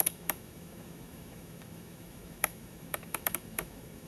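Sharp plastic clicks and taps of fingers handling a toy subway car: a quick cluster of clicks at the start, a single click about two and a half seconds in, then a run of several close together.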